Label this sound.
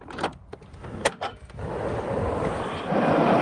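drawer slide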